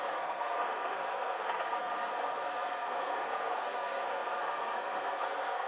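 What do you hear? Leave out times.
Handheld gas blowtorch running with a steady hiss, its flame playing on a hanging object that is burning.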